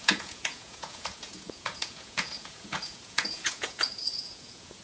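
A run of light, irregular clicks and taps, about a dozen over four seconds, dying away near the end.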